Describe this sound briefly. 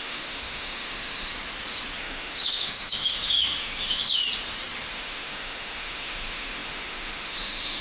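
Small birds chirping and twittering faintly in scattered bursts, over a faint steady hiss.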